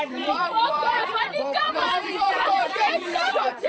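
Excited chatter of several women talking and calling out over one another, their voices high and overlapping without pause.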